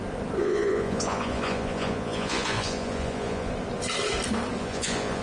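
A man sipping red wine from a glass and tasting it, with a short rush of air through the mouth about four seconds in and a few faint clicks.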